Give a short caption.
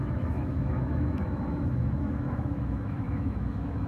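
Outdoor background noise: a steady low rumble with no speech.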